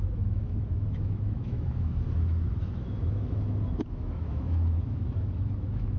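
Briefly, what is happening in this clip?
Town street traffic noise: a steady low rumble.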